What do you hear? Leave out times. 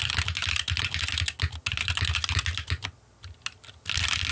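Mechanical keyboard fitted with stock, unlubricated Tecsee RAW long-pole linear switches (mixed nylon housing, HPE stem) being typed on, a dense clatter of key presses.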